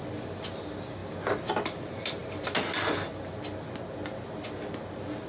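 Handling noises of a circuit board and a resistor being fitted into it: a few small clicks and rustles, ending in a short scrape about two and a half seconds in, over a faint steady hum.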